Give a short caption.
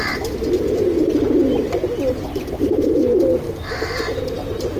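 Domestic pigeon cooing again and again, a low warbling coo, with a few short higher-pitched sounds between the coos.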